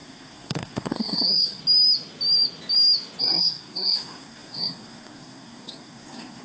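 Black francolin chicks, about two weeks old, peeping: a run of seven high, piping calls, about two a second, followed by a few fainter peeps near the end. A few soft clicks come just before the calls.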